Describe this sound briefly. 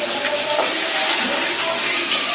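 Katla fish steaks sizzling as they shallow-fry in hot vegetable oil in a wok, with crackles of spitting oil and a spatula moving in the pan.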